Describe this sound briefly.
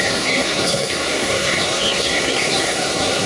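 Small birds chirping and twittering again and again. Under them.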